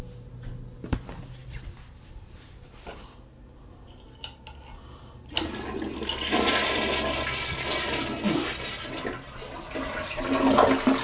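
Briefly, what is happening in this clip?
Toilet flushing.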